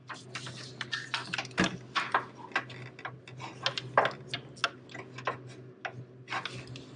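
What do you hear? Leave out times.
Hand socket ratchet clicking in short runs, with metal clinks, as an alternator bracket bolt is tightened; a faint steady low hum runs beneath.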